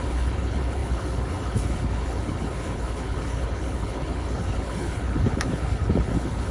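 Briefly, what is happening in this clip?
GMC Yukon Denali's V8 idling steadily, heard from inside the cab, with no surging or jumping in the idle. There are a couple of light clicks from handling in the cab.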